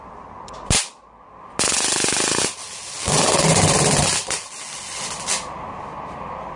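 A big home-made flame-throwing lighter being fired: a sharp click, then two bursts of rushing gas about a second each. The second burst burns as a large fireball, followed by a couple of short flare-ups.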